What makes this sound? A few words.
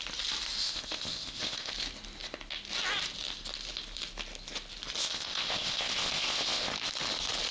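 plastic bag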